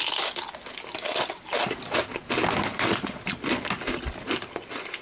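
Foil-lined crisp packet crinkling as it is handled, in short irregular crackles, with the crisps inside crunching.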